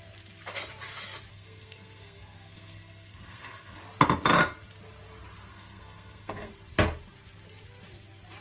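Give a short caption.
Kitchen clatter as a cutting board is cleared and a ceramic plate is set down on a stone counter: a few separate knocks.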